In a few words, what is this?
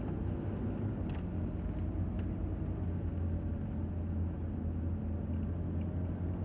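truck engine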